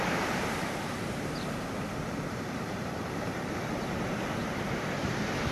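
Ocean surf breaking and washing up a sandy beach in a steady rush. It is loudest at the start and settles a little after about a second.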